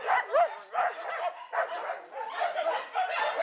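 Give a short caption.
Many dogs barking and yipping at once, a dense, unbroken chorus of overlapping barks.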